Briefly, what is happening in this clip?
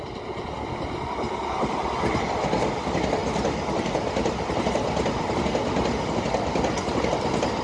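Vande Bharat Express electric trainset sounding its horn as it approaches: a long blast.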